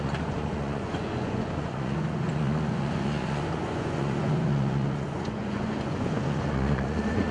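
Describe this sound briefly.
Coast Guard boat's engines running steadily under way in rough water, their hum swelling and fading. Wind buffets the microphone throughout.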